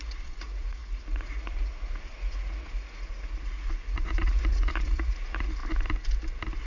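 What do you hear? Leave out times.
Mountain bike ridden fast down a dirt singletrack: wind buffets the helmet-mounted microphone with a deep rumble, over tyre noise on dirt and leaves and the bike clattering over bumps.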